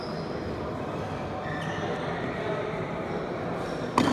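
Indoor sports hall ambience: a murmur of voices echoing in the hall, a few short squeaks, and one sharp smack about three and a half seconds in.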